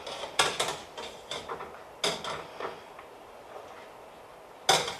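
Wire spider strainer clinking and scraping against a stainless saucepan as a tomato is held in simmering water. It makes a few irregular metallic clicks, then a louder knock near the end.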